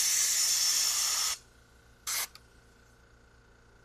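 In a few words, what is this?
air blow gun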